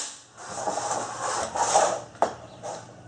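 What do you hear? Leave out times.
Air-powered nail gun firing fasteners through a glued pine strip into the wall framing.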